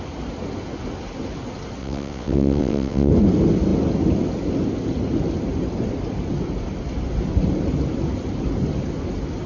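Steady rain falling on a wooden deck and lawn. About two seconds in, a low rumble of thunder starts suddenly, peaks a second later and slowly fades.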